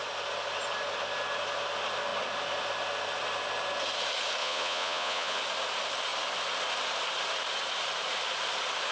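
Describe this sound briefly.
Morbark 30RXL chipper running under load, its engine and chipping head making a loud, steady din as logs are fed in and chipped for biomass.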